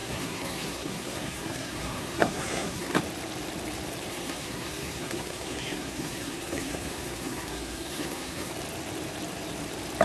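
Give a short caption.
Chicken pieces simmering in a tomato-based masala sauce in a pan, a steady soft bubbling hiss with a few short sharp pops of bursting bubbles.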